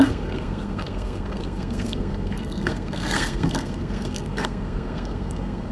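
Close-up chewing and biting of a fast-food finger stick snack, soft and intermittent, with a few small crunches.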